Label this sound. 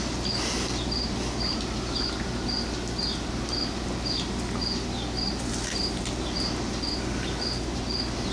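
cricket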